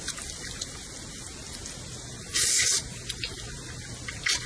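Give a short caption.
Close-up eating sounds: wheat noodles being slurped and chewed, with short sharp clicks and taps from chopsticks and a porcelain bowl.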